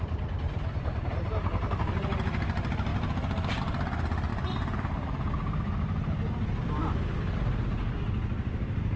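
Street traffic: auto-rickshaw and scooter engines running close by in a steady low rumble, with a sharp click a little under four seconds in.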